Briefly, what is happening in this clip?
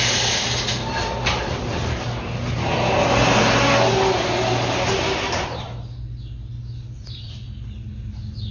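Overhead garage door opener raising a sectional garage door, the motor and door running noisily with a steady low hum.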